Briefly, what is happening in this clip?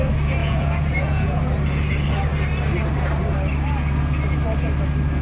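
Indistinct voices over the steady low rumble of a running engine.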